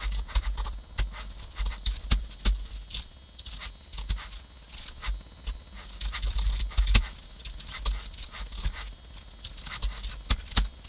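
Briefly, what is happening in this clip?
Typing on a computer keyboard: rapid, irregular key clicks with dull thumps underneath.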